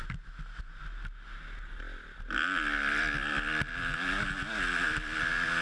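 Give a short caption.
Honda CRF250 dirt bike's single-cylinder four-stroke engine being ridden hard, revving up and dropping back again and again as the throttle opens and closes, heard from the rider's helmet.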